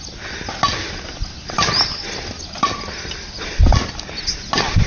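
Badminton rackets striking a shuttlecock in a rally, sharp pocks about once a second. Near the end come a couple of dull low thuds.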